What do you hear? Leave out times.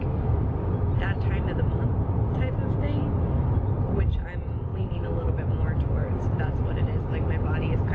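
A woman talking inside a moving car's cabin, over the car's steady low road and engine rumble.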